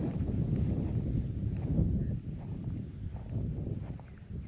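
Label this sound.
wind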